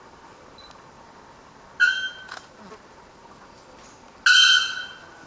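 Young male bare-throated bellbird giving two loud calls: a shorter one about one and a half seconds in and a louder, longer one near the end, each starting sharply on one pitch and fading away.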